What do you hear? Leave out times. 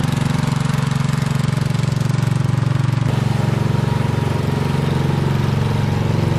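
A vehicle engine running steadily, a loud even hum at one pitch.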